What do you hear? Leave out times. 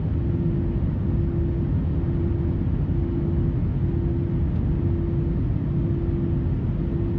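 Cabin noise of an Airbus A320-214 in flight, heard from a window seat: a steady rush of airflow over the drone of its CFM56 engines.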